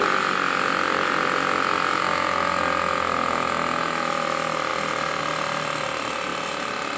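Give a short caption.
Honda EU1000 inverter generator's small single-cylinder four-stroke engine running steadily on its freshly cleaned carburetor.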